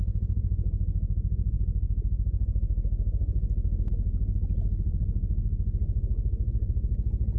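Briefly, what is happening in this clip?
Bow-mounted electric trolling motor running with a steady low rumble.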